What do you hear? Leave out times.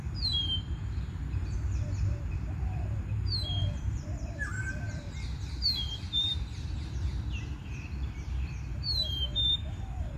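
Songbirds calling outdoors.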